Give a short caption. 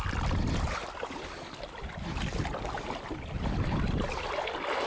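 Steady rush of river water with wind buffeting the microphone in several strong low gusts.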